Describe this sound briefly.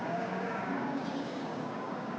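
Show goats bleating several times, short held calls in among a murmur of crowd chatter in an arena.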